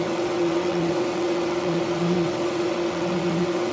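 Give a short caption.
Tormach 1100MX CNC mill engraving a patent number into a small knife-lock cover plate: the spindle runs with a steady whine over the hiss of flood coolant spraying onto the work.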